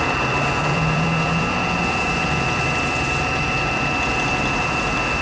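Wood lathe running steadily with a high motor whine, a shop towel held against the spinning holly pen blanks on the mandrel.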